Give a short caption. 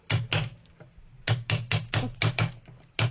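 Mallet striking a wood chisel repeatedly as it chops into hardwood clamped to a workbench.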